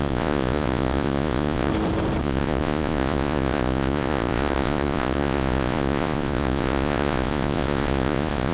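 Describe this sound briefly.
Motorcycle engine running under way, heard from the rider's seat over heavy wind rush on the microphone.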